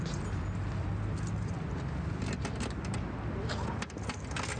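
Steady low rumble of city traffic with scattered small clicks. Near the end comes a metallic rattle of a key working a padlock on a box.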